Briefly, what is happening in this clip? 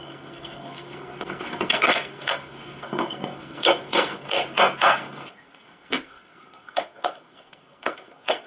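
Plastic cling film crinkling and crackling as it is peeled off black sesame filling balls.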